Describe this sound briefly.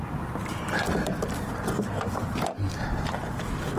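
Tilt hood of a semi-truck tractor being unlatched and swung open: a few scattered clicks and knocks from the hood latches and hood over a steady background hiss.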